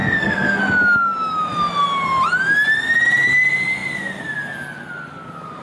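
Ambulance siren on a slow wail. The pitch falls, swings back up about halfway through, then falls again as it grows fainter.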